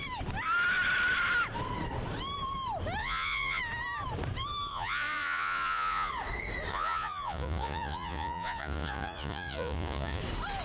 Roller Coaster Screams on Big Thunder Mountain in Disneyland